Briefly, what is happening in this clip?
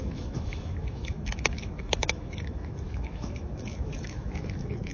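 A cat crunching dry kibble: a run of small, sharp crunches.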